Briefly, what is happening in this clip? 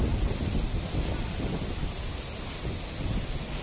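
Strong wind blowing across the microphone: a loud, steady rush with a heavy low rumble of wind buffeting.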